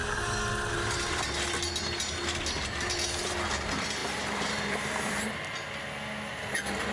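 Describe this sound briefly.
Doosan DX235 crawler excavator running steadily as it drags a cable plough through stony roadside ground.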